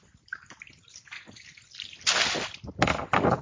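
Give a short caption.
Water splashing as a mesh crab trap is hauled up out of the water on its rope.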